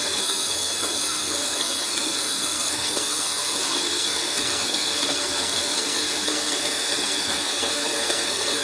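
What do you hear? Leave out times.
Large band saw running steadily, a constant machine hum under a bright high hiss.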